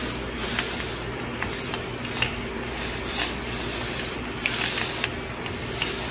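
Small paint roller rolling wet paint back and forth across a cabinet drawer front: a faint soft squishing, over a steady low hum.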